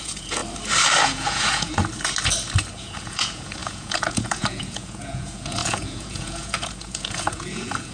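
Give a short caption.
Slime mixed with shaving foam being squished and pulled apart by hand, making irregular sticky crackles and small tearing pops.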